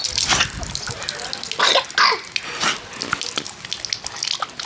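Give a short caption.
Garden hose running, with water trickling and splattering irregularly onto wet paving.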